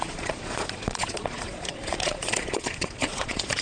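Freshly caught small crucian carp and common carp flapping in a plastic basin as the keep net is emptied: a quick, irregular run of wet slaps and clicks.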